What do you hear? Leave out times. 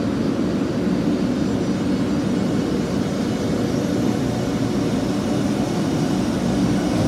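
JR West 500 series Shinkansen pulling out of the station. A steady hum while it stands.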